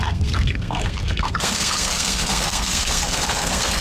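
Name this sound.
hose spray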